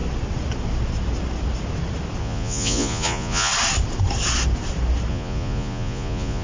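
Paintbrush working paint on a palette: about four short, soft scrubbing strokes between two and a half and four and a half seconds in, otherwise near silence.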